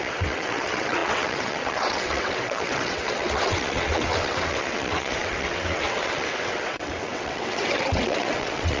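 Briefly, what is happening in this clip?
Shallow river water flowing and lapping, a steady rush heard close to the water surface, with a few brief splashes.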